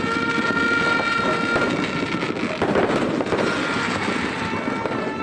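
Dense, continuous crackling and popping of firecrackers and fireworks, loud throughout. Over it, long steady horn blasts sound one after another at a few different pitches, each held for a second or two.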